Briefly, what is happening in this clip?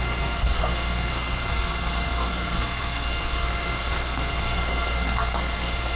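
A few light clicks and taps from a paintbrush and a small model building being handled while dry brushing, over a steady electrical hum and hiss.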